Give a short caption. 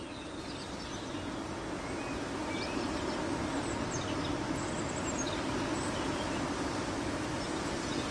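Outdoor countryside ambience: a steady wash of noise with small birds chirping now and then.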